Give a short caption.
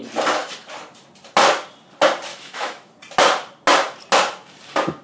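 A Toshiba DVD player's dented metal case being struck again and again with a metal bar.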